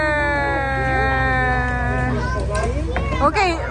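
A child's long, drawn-out vocal cry, one held tone that slides slowly down in pitch and stops a little over two seconds in. Short bits of voices follow near the end.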